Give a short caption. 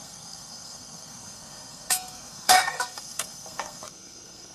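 Buttermilk poured from a steel ladle into a pot of chopped greens, with repeated sharp metal clinks of ladle against bowl and pot over a steady hiss.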